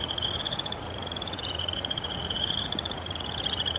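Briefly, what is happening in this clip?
A frog chorus trilling without a break.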